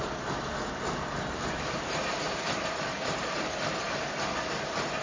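Electric motor running a belt-driven tank machine that churns spoke wires in soapy water, a steady hum with a constant mid-pitched tone.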